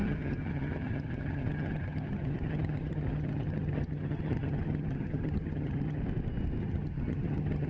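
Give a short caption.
Can-Am Commander 1000 side-by-side's V-twin engine running steadily as it drives along a dirt trail, heard from the driver's seat of the open cab. The engine note rises and falls a little as the throttle changes.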